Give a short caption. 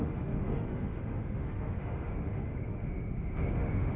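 Steady low rumble over the city in the wake of an airstrike blast.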